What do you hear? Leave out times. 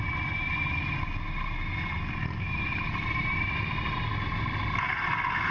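Several Harley-Davidson police motorcycles' V-twin engines running at low riding speed in a group.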